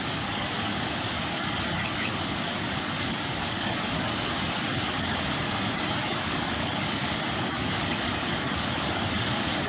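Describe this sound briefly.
Steady rushing of floodwater pouring through a dam's open spillway crest gates.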